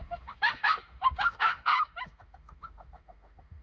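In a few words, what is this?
dog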